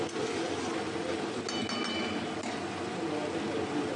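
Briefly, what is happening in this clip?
A metal spatula scraping and stirring through potatoes and peas in a metal kadai, with a few sharp clinks against the pan's rim, while the spiced masala fries. A steady low hum runs under it.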